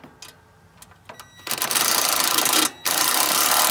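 Cordless impact driver hammering bolts down into the mower deck's sheet-metal belt guard. A few light clicks come first, then two bursts of rapid hammering: the first starts a little before halfway and lasts about a second, and the second starts about three seconds in after a brief pause.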